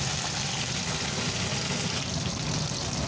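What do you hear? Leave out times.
Chopped okra sizzling as it fries in a metal wok.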